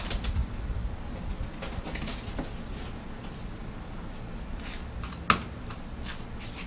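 Feral pigeon flapping its wings as it is caught by hand inside a wooden carrier, with scattered short knocks and rustles against the box, over a steady low rumble.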